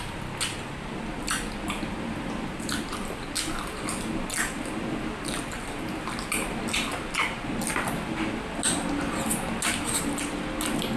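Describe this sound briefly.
Close-up mouth sounds of a man eating chicken feet with his fingers.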